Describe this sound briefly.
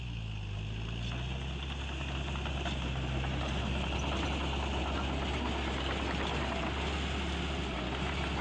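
Diesel engine of heavy earthmoving machinery running steadily at a low, even note.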